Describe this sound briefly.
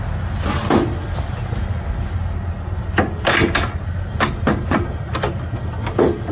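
Wooden boards knocking and clattering against a portable table saw's table and fence as they are handled and lined up: a scattering of sharp knocks, some in quick clusters.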